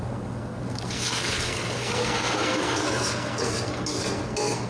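Crushed tomatoes poured from a stainless steel bowl into a pot of hot garlic and olive oil: a rushing hiss starts about a second in as they land in the oil, then breaks into short scraping strokes near the end as the last of the tomatoes are scraped out of the bowl.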